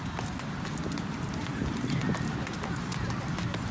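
Double-dutch jump ropes slapping a rubber running track and sneakers landing as a girl jumps, a light, irregular patter of slaps over a low outdoor rumble.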